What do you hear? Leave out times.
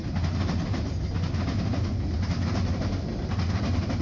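Norfolk Southern freight train passing close by.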